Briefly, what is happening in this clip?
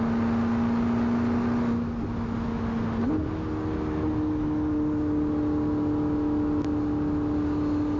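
Ferrari SF90's twin-turbo V8 with a Novitec sport exhaust, heard from inside the cabin while driving at speed. Its drone holds steady, dips in pitch and comes back.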